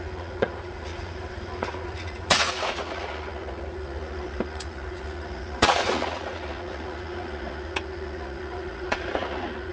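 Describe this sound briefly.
Break-action shotgun fired at clay targets.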